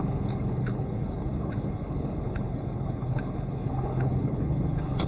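Steady low rumble of a car at standstill in traffic, heard from inside the cabin through a dashcam microphone, with a few faint clicks.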